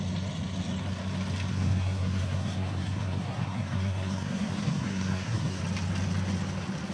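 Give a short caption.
Kubota DC-70 rice combine harvesters running in the field.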